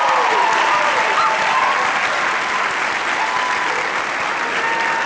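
Large auditorium audience applauding, the clapping slowly dying down.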